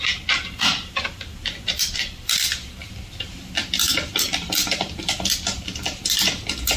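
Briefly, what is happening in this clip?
Screwdriver tightening the screw that holds a Magpul cheek riser onto a polymer rifle-style stock.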